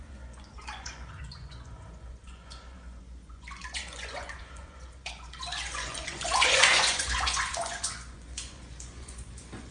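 Water sloshing and dripping in a hydrographic dip tank as a motorcycle fender is worked through the print film and lifted out. The splashing is loudest about two-thirds of the way through, as the part comes out of the water.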